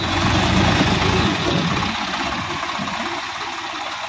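Compact tractor's diesel engine running under load as it moves through a flooded field. It is loudest for the first second and a half, then eases to a steadier, lower running note.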